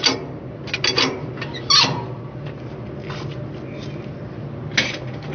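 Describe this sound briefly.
Sharp metal clicks and clanks as cam-lever hose couplings are handled and locked onto the pump's pipework.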